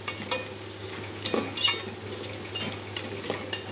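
Spoon stirring and scraping chicken, onions and green chillies frying in a metal pot: a sizzle with irregular clinks and scrapes of the spoon against the pot.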